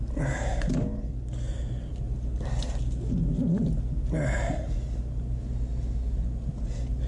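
Burbot skin being pulled off the fish with pliers: short rasping, peeling swishes, one about a second in and another near the middle, over a steady low rumble.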